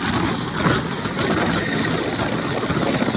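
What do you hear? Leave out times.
Helicopter rotor and engine running, a steady loud chopping noise.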